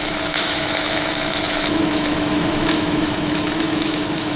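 MIG welder running on steel plate: a steady crackling arc hiss over the hum of the wire-feed motor, with a few sharp clicks. It stops suddenly near the end as the torch trigger is released.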